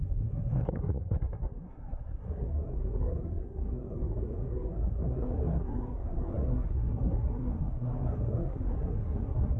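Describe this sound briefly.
Wind buffeting the camera microphone on a tandem paraglider in flight: loud, low, steady noise that thins briefly a few times.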